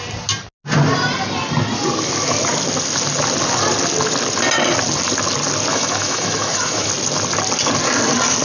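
Beef-and-potato stew liquid boiling hard in an aluminium pot, a steady hiss of bubbles. It breaks off for a moment about half a second in, and there is a short clatter about four and a half seconds in.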